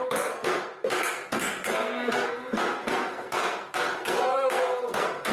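Improvised hand percussion on bongos and household objects such as chairs, a wall and a glass jar, struck in a steady run at about three hits a second, each hit ringing briefly. A voice sounds pitched notes over the beat.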